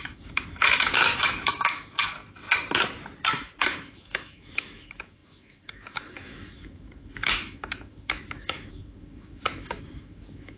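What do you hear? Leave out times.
Handling noise from a 1970 J.P. Sauer & Sohn side-by-side double-barrel shotgun: its metal and wood parts clicking and knocking in the hand.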